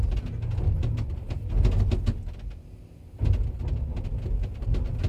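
Komatsu PC210 excavator's diesel engine labouring under load while its bucket teeth scrape and chip at hard frozen ground, with repeated knocks and grinding as the machine rocks. The noise eases briefly about two and a half seconds in, then picks up again.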